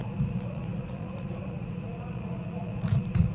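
Scattered clicks of a computer keyboard and mouse as Blender is operated, with a few sharper clicks about two and a half seconds in, over a steady low hum.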